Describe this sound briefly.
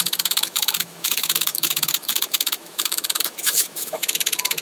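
Felting needle stabbing rapidly into wool over a foam pad.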